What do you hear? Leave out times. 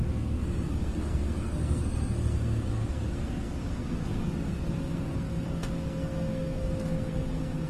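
Irisbus Crossway 12M bus driving at a steady speed: a low engine and road rumble with a steady drivetrain whine.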